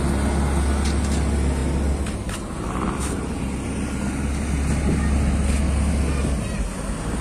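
Low, steady drone of a large passenger boat's engine running, which stops suddenly about six seconds in.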